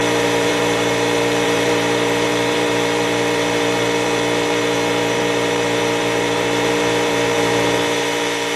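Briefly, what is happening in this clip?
A power sander running steadily without a break.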